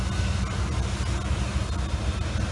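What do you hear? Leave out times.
Israel Railways double-deck passenger train moving slowly past.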